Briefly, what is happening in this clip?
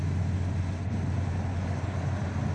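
Steady road and engine noise of a moving car heard from inside its cabin, a constant low rumble under the tyre hiss.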